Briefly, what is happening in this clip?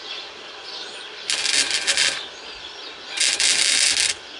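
Titanium Easy-Flux 125 flux-core wire-feed welder arc crackling in about seven short welds.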